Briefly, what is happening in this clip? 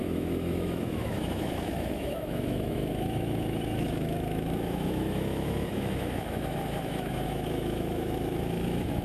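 Go-kart engine running hard as the kart laps.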